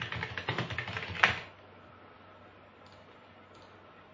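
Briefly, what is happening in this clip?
Typing on a computer keyboard.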